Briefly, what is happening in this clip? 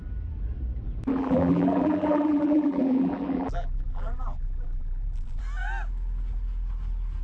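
Mazda Miata running, heard from inside the cabin as a steady low rumble.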